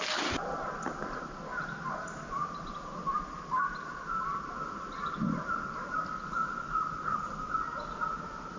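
A rustling noise stops about half a second in, leaving faint distant animal calls in a wavering, unbroken chorus, with a few short bird chirps.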